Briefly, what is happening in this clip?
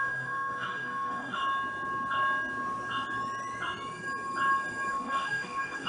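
Siemens S70 light rail train pulling out of a station.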